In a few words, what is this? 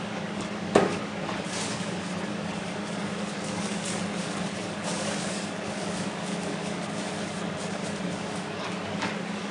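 room tone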